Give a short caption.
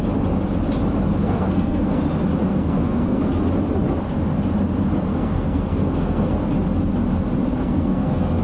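Tram running along the rails.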